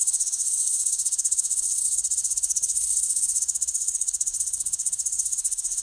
Unterbergstraße, Reit, Deutschland - CricketsBubblingWaterMix
Crickets in the evening mixed with the bubbling water of a small brook.